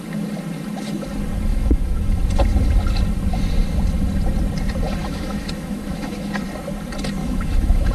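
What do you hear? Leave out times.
Water lapping and splashing against the hull of a small outrigger fishing boat.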